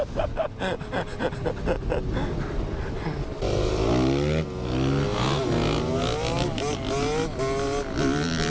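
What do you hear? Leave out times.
KTM 65 two-stroke dirt bike engine under hard acceleration, its pitch climbing through each gear and dropping at each shift.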